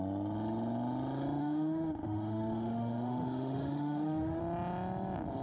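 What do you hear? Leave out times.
Audi RS3 8V's Stage 2 tuned, turbocharged 2.5-litre five-cylinder engine and exhaust, heard close to the tailpipe while driving hard. The engine note climbs with revs and drops at each gear change or lift of the throttle, several times over.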